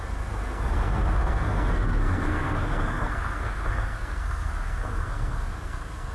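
Road traffic rumble: a passing vehicle swells about a second in, then fades to a steady background hum.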